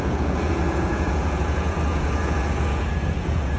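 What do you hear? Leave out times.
Heavy earthmoving machinery at work: engines running with metallic squealing and clatter, typical of a crawler bulldozer's steel tracks.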